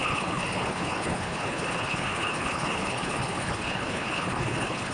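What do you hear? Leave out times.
Night insects calling: a very high, rapidly pulsing trill that comes in stretches with short breaks, over a steady shrill buzz and hiss.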